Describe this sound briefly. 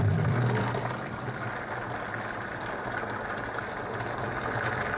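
Hot water, at about 80 °C, pouring from the stainless-steel tap of a distillation boiler into a plastic barrel.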